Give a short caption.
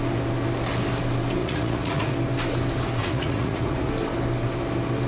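A few scattered computer mouse clicks over the steady hum of a projector's cooling fan.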